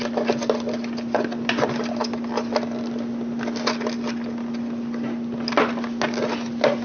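Sharp plastic clicks and knocks as wires and connectors inside a car jump starter's plastic housing are tugged at and handled, over a steady low hum.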